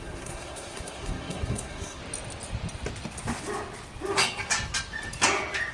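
A puppy yipping and whimpering, a few short high cries in the second half.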